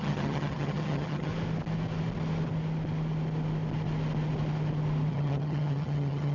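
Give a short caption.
Car engine droning steadily at motorway cruising speed, with tyre and wind noise, heard from inside the cabin.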